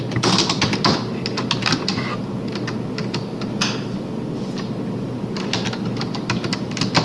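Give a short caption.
Typing on a computer keyboard: irregular bursts of keystrokes separated by short pauses, with a few sharper single key strikes.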